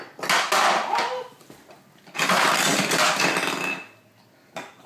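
Plastic toys clattering and a plastic bag rustling in two bursts of about a second each, with a couple of sharp clacks about half a second in.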